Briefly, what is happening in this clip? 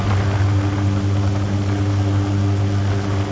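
An engine running steadily at constant speed, a loud even drone.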